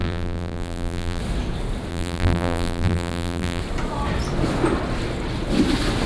大展市場, Wugu Dist., New Taipei City - Traditional market
Preparing for market operation, Traditional market
Wugu District, 水碓路7-9號, 6 May